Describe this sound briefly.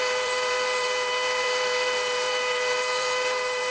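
Belt grinder running with a steady whine and hiss as a steel knife blade is ground against the belt.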